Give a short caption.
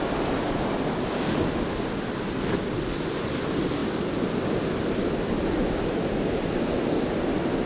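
Rough surf breaking on a sandy beach.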